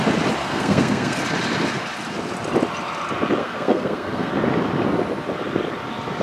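Farm machinery engines, tractors and a self-propelled forage harvester, running as a steady drone, with gusty wind buffeting the microphone.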